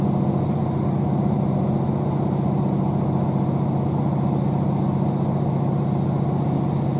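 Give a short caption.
Underfloor MAN D2876 straight-six diesel engine of a Class 769 bi-mode train, heard inside the coach it is fitted to, running with a steady drone while the train is under way. Wheel and rail noise run under it.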